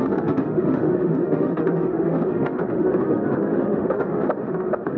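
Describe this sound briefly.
Steady rushing of wind over a phone microphone mounted on a moving bicycle, mixed with tyre noise on asphalt, with a few faint rattling clicks from the bike.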